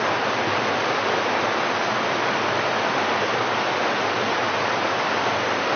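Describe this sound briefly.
Glacial meltwater running in a steady, even rush.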